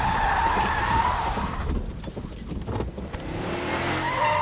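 Car tyres screeching as vehicles skid on a wet street, then a quieter moment with a few short knocks, and a second screech rising near the end.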